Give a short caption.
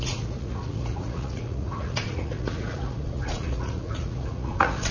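Eating sounds: a metal spoon scraping and clicking against a paper cup, with short chewing and mouth sounds, over a steady low hum.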